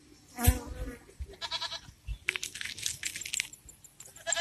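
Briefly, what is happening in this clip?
Goats bleating: a handful of short, wavering calls.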